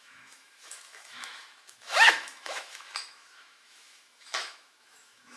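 Luggage zipper being pulled in a few short strokes, the loudest about two seconds in.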